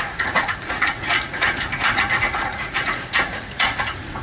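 Light, irregular metal clicks and scrapes of a hand nut driver turning a nut down onto a terminal stud over crimped ring terminals, with the loudest click shortly before the end.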